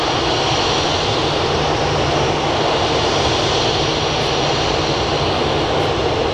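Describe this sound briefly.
Steady jet aircraft engine noise, loud and unchanging, with a faint high whine on top.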